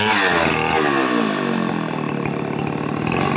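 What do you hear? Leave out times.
Two-stroke CC7005 petrol chainsaw free-revving with the chain out of the wood.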